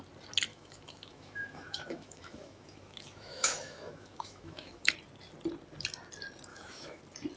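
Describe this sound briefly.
Two people eating rice and fish curry by hand: scattered chewing and mouth sounds, with light clicks of fingers against steel plates.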